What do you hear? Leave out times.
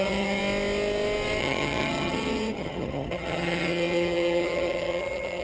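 Mazda Miata race car's four-cylinder engine heard from inside the cabin, accelerating hard through the gears: the pitch climbs steadily in each gear and drops back at each upshift.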